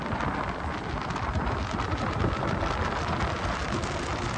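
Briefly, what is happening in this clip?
Steady rushing wind buffeting the microphone while riding an electric scooter at speed.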